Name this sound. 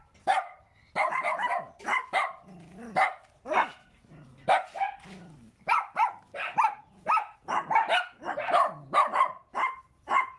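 dog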